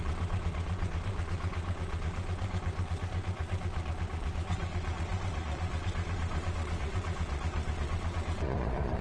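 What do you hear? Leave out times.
Tractor diesel engine running steadily soon after a cold start in frost, heard from inside the cab.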